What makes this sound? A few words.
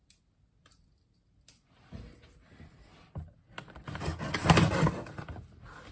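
knife on cardboard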